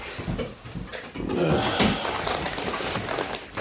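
A dog making short whining sounds, with the rustle of a paper takeaway bag.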